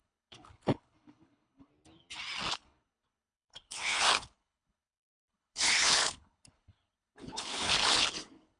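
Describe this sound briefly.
Socket ratchet wrench clicking in short bursts as it runs down the bolts of a Honda Twister's clutch-side engine cover.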